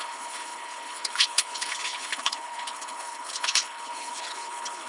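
Paper towels rubbing and scuffing over a cast iron saw table as degreaser is wiped off, with a few sharp clicks and taps in the middle. A steady, faint high-pitched tone runs underneath.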